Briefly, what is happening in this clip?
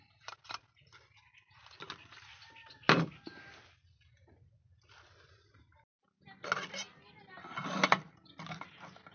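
Metal camping cookware being handled: a few sharp clinks and knocks as an aluminium pot set, pot stand and brass alcohol stove are picked up and set down.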